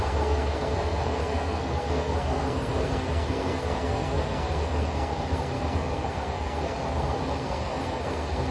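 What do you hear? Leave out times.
Passenger train running at speed, heard from aboard a coach: a steady low rumble.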